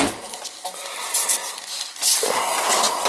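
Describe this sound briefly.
Handling noise from Centrotherm plastic vent pipe and fittings: a series of light knocks and clatters against a cardboard box.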